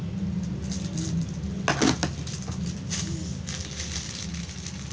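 Cellophane bag used as a piping bag being handled and squeezed: faint plastic crinkling, with one sharp click about two seconds in.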